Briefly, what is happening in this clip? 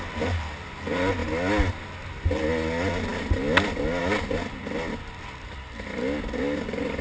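Dirt bike engine heard from the rider's own bike, revving up and down over and over as the rider throttles and shifts along a rough trail. A few sharp knocks cut through it.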